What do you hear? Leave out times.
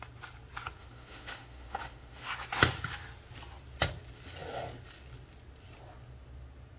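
Unboxing handling noise: cardboard and plastic-bag rustling, broken by sharp knocks and clinks as the metal horseshoe bicycle lock and its keys are handled and set down on a cutting mat.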